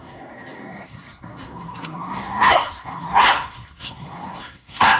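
A dog growling in long, steady rumbles that break into sharp barks: two barks in the middle and one more near the end.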